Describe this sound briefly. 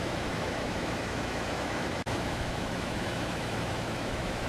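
Muddy floodwater rushing and churning through a canal.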